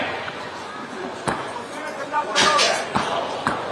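A basketball bounced a few times on the court in a free-throw routine, each bounce a sharp single knock, spaced unevenly, with a murmur of crowd voices behind.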